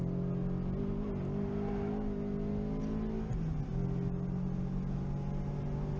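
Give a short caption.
2014 Scion FR-S's naturally aspirated 2.0-litre flat-four, fitted with an aftermarket header and Tomei titanium exhaust, pulling hard at speed around a track, heard from inside the cabin.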